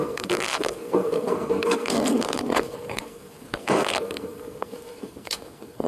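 Rustling, scraping and sharp clicks from a phone being fumbled and handled against its microphone, in several bursts. A faint steady hum underneath stops about three and a half seconds in, and the handling noise thins out towards the end.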